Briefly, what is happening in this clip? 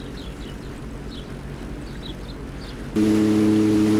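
Sea-Doo jet ski engine running low and slow with a rumbling hum and a few faint high chirps.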